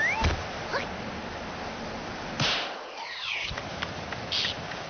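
Strong wind rushing steadily, with a few sharp knocks, and one long, loud whoosh falling in pitch about two and a half seconds in.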